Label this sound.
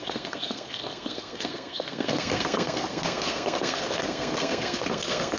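footsteps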